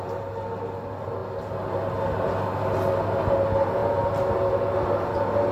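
Gauge 1 Märklin E91 electric locomotive model with an ESU LokSound V4 XL sound decoder running with its freight wagons rolling on the track: a steady electric hum with several held tones, growing louder from about one and a half seconds in as the locomotive approaches.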